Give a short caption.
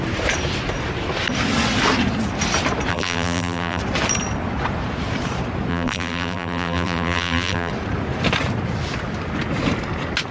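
A folding camping cot being set up: the cot's fabric rustles and swishes as it is handled, broken by several sharp clicks and knocks from the metal frame and legs.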